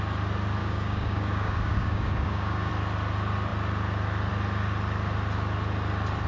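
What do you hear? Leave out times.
Large diesel lorry engine idling steadily, a constant low hum.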